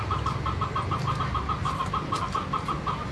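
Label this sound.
bird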